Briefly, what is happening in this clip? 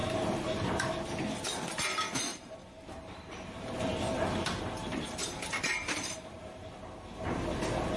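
Metal-forming press with a single die running: repeated metallic clinks and clanks of steel parts being formed and dropping out, coming in waves with short lulls, over a steady machine hum.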